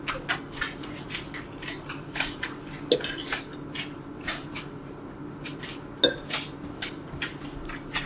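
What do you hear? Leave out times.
Close-up chewing of soft rotini pasta in cream sauce: a steady run of small, wet mouth clicks. A few sharper clinks of a fork against the plate stand out now and then.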